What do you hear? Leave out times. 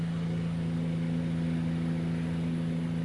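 Caterpillar 3406E inline-six diesel of a Peterbilt 379 pulling steadily under load, heard from inside the cab.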